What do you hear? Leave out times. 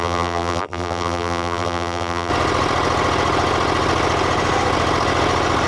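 Portable band sawmill's engine running steadily.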